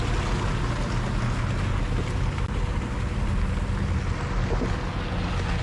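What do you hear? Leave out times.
Wind buffeting the microphone outdoors.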